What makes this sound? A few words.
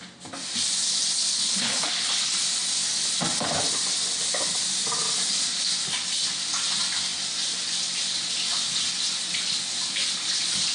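faucet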